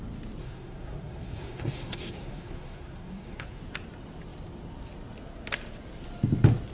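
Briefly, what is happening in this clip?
A roll of metallic hot-stamping foil being handled and fitted onto its spindle by hand: the foil crinkles and crackles, with scattered clicks and knocks from the plastic flange and metal spindle.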